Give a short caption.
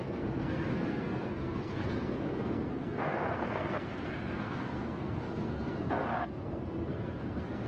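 Freight train of ethanol tank cars rolling past: a steady rumble of steel wheels on the rails, with clickety-clack at the rail joints and a brighter hiss from the wheels a few times.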